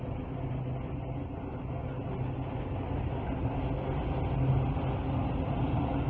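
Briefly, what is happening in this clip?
ChME3 diesel shunting locomotive, its six-cylinder diesel engine running with a steady low note as it approaches, passes close by and moves away.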